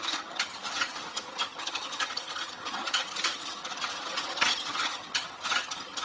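Let's Go Fishing toy game running: its motor turns the plastic fish pond with a steady mechanical clatter and a stream of irregular plastic clicks.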